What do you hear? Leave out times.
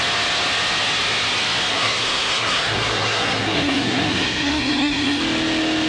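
Super Gas drag car's engine heard from inside the cockpit: a heavy low rumble at the starting line.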